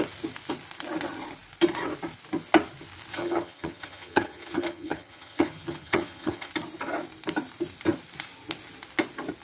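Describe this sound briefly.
Chopped onions, curry leaves and dried red chillies sizzling in hot oil in a pan.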